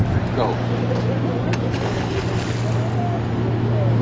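Steady low engine hum over a haze of wind and sea noise, with one short tick a little under two seconds in.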